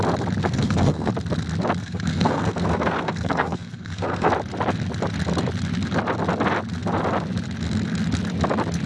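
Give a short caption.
Wind rumbling on the microphone of a bike-mounted phone as a mountain bike rides a rough dirt road, with frequent knocks and rattles as the bike jolts over the ruts and gravel.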